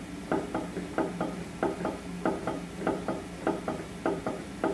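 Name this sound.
pot lid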